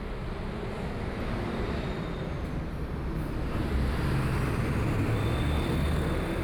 Jilin Rd., Taipei City - Walking on the road
Walking on the road, from Nong'an St. to Minquan E. Rd., A variety of restaurants and shops, Pedestrian, Traffic Sound, Motorcycle sound
Binaural recordings, ( Proposal to turn up the volume )
Zoom H4n+ Soundman OKM II